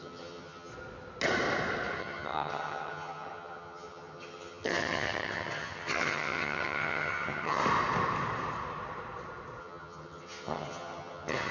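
Sharp pops of a pickleball striking paddles and court, about six irregularly spaced, each ringing on in the echo of a large indoor hall.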